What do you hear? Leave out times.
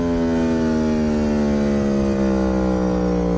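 Yamaha R1M's crossplane inline-four running through an Akrapovic exhaust while riding.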